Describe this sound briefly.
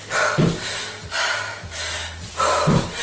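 A woman breathing hard and panting in quick rhythmic breaths during squat jumps.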